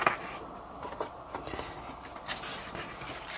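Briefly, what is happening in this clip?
Paper pages of a book being turned by hand: a string of soft rustles and light flicks.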